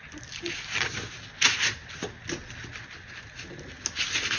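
Crepe paper rustling and crinkling as hands unfold and smooth a glued paper leaf flat, in a few short bursts, the strongest about one and a half seconds in and near the end.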